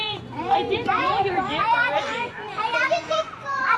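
Children's high voices calling out and chattering: a short held call at the start, then quick talk that seems to overlap.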